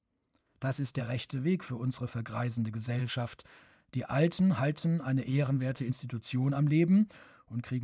lauenburg (elbe) - zuendholzfabrik
Produktion: Deutschlandradio Kultur/Norddeutscher Rundfunk 2009
Lauenburg Elbe, Germany, 8 August 2009, ~22:00